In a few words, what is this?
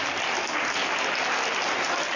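applause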